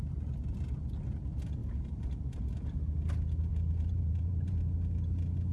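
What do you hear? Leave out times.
Engine and tyre drone of a car heard from inside the cabin while driving on a snow-covered road: a steady low hum.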